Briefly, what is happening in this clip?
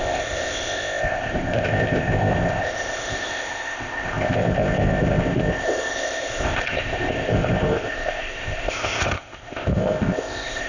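Underwater sound of a scuba diver breathing through an open-circuit regulator.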